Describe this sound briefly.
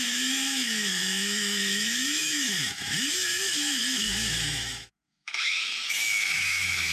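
Power tools cutting a rusty steel exhaust pipe in turn. First a Porter Cable 3-inch air cut-off wheel whines with its pitch wandering up and down as it bogs under load.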